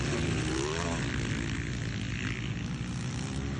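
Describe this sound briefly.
230cc dirt bikes racing on a motocross track, their single-cylinder engines revving up and down through the gears as they pass, with the pitch rising and falling again and again.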